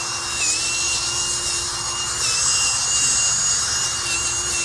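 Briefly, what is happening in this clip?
Cordless drill driving a long 18-inch bit down into the soil to bore an anchor-spike hole.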